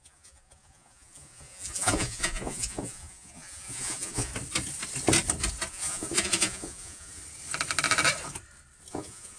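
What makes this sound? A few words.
shark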